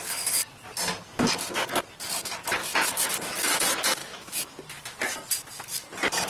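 Irregular rubbing and scraping of plastic with scattered clicks and knocks as the top panel of a zero-turn mower's seat box is worked loose.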